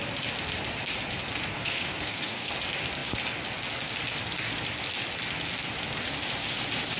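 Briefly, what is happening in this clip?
Heavy rain falling steadily, a dense even hiss of drops on leaves, grass and wet paving, with one sharper tick late on.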